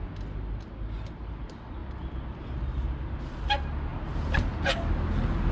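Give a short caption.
Road traffic passing on a street.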